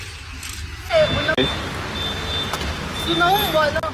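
A car's rear hatch pulled down and shut with a single thump about one and a half seconds in, over a steady low rumble.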